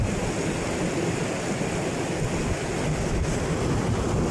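Mountain river flowing past shore ice and a snag, a steady rush of water.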